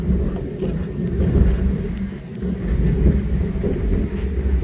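Amusement-ride car running along its elevated track: a steady low rumble with a hum and some light rattling.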